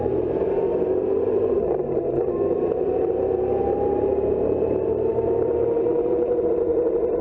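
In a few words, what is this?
car engine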